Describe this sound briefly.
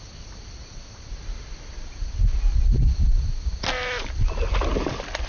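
A fishing slingshot drawn and fired: rumbling handling noise.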